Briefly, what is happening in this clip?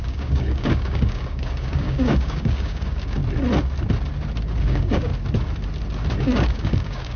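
Rain drumming on a car's roof and windscreen, heard from inside the cabin: many separate drop taps over a steady low rumble.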